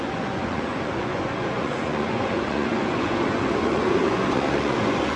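Steady vehicle and traffic noise, an engine running nearby, recorded on a phone at a valet parking stand.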